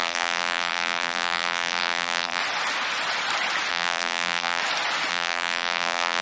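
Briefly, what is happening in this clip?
Steady rain, an even hiss of falling rain with a few louder single drops ticking now and then.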